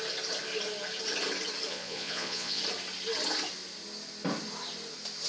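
Supercooled sparkling mineral water pouring from a glass bottle into a stainless steel bowl, stopping about three and a half seconds in. A sharp knock follows as the glass bottle is set down on the table.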